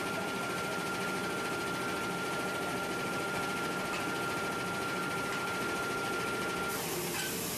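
Power forging hammer and its machinery running steadily while a red-hot steel ring sits on the anvil between blows, with a thin steady whine that stops about seven seconds in, when a high hiss comes in.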